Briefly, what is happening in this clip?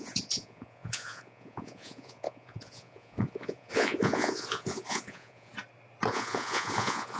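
Crackling and scraping as a cardboard hobby box is unwrapped and its lid worked open.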